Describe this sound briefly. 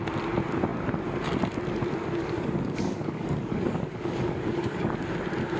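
Wind rushing over the microphone of a camera on a moving bicycle, mixed with tyre and road-traffic noise.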